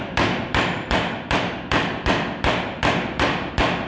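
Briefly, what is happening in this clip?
Hammer tapping a new 6602 ball bearing into the bearing seat of a ceiling fan's cover.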